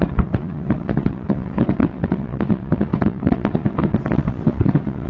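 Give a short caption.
Aerial fireworks shells bursting in rapid, near-continuous bangs over a steady low rumble.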